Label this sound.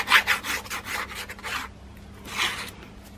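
scissors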